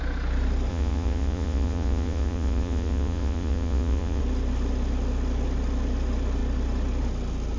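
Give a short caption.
MEP-802A 5 kW military diesel generator set running steadily at 1800 rpm.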